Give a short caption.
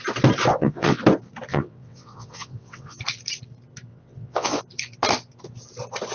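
Shrink wrap being slit with a box cutter and torn off a trading-card box: irregular crinkling, tearing and sharp clicks, with scrapes and knocks of a metal tin being handled. A steady low hum sits underneath.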